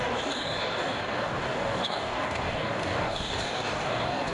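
Basketball game sounds in a large hall: a ball bouncing and sneakers squeaking briefly on the hardwood court a few times, over a steady din of voices.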